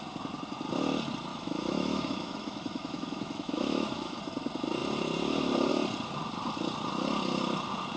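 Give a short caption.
Husqvarna dirt bike engine under way, its pitch rising and falling again and again as the throttle is opened and eased.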